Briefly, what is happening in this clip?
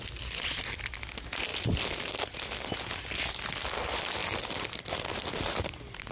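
Plastic wrappers of braiding-hair packs crinkling as they are handled.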